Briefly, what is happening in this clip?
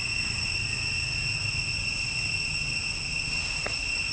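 Steady, unbroken high-pitched drone of forest insects.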